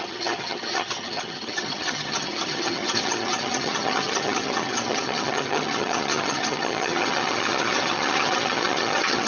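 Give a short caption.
PFAFF Synchrotronic 1229 sewing machine stitching through cloth.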